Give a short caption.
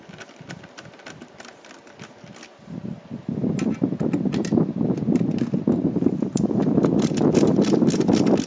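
A screwdriver working screws out of a plastic motor-gearbox housing. Irregular clicks come first.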